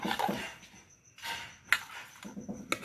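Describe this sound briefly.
Metal spoon clinking and scraping against a plastic bowl and dishes as manioc flour is scooped and sprinkled over fried pork ribs.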